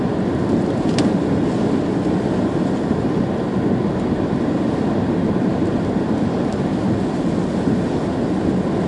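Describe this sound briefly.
Steady road noise heard inside a moving car: tyres running on wet tarmac under a low engine drone.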